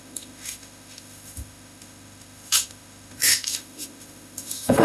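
Cutters snipping off the protruding end of a pin: a few light clicks, then a sharp click and a louder snap about three and a half seconds in, followed by a brief rustle of handling.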